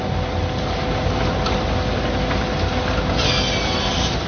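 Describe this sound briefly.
A machine engine running with a steady, constant hum.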